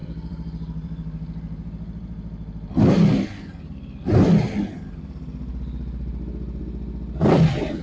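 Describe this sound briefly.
A Honda CB500X's 471 cc parallel-twin engine, fitted with an aftermarket exhaust, idles steadily.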